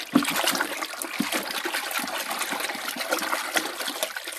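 Water sloshing and splashing in a tub as a hand swishes a toy car vigorously back and forth to wash it. It starts suddenly and tails off near the end.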